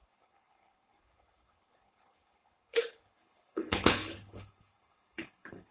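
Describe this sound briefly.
Salt being added to raw chicken pieces in a clay pot: a few light clicks and taps of kitchen utensils.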